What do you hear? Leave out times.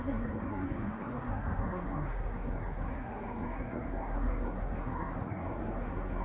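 A scallop boat's diesel engine running steadily under load while the hull grinds and crunches through sea ice, heard from inside the wheelhouse.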